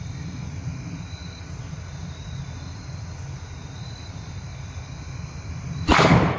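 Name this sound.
pistol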